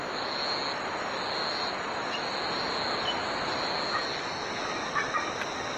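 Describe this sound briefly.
Jungle ambience.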